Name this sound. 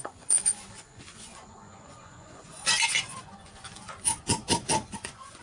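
power drill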